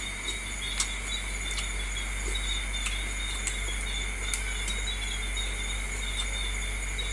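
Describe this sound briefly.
Steady chirring of insects in the background, with scattered small clicks of chopsticks and a spoon against a plastic tray as noodles are eaten.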